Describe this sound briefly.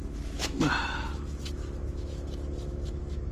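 Sneakers being put on and their laces tied by hand: small scattered rustles and clicks of laces and shoe fabric over a steady low hum.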